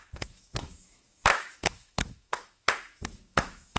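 Three layered body percussion parts played together in a quick, even rhythm: sharp hand claps over softer chest and thigh pats, about five or six strikes a second.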